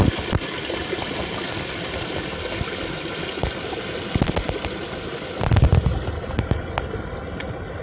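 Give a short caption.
Spring water pouring out of a stone wall into a small pool, a steady splashing.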